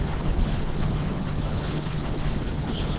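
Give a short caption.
Steady high-pitched chorus of insects chirping without a break.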